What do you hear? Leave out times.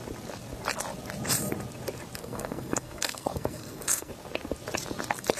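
Close-miked eating sounds from a matcha crepe cake: bites and chewing, with many short mouth clicks and smacks and a few longer noisy bursts.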